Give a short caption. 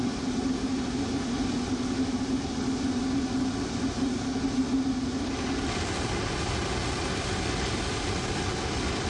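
Blower-fed gas burner firing a long open flame, with a steady jet-like rushing noise.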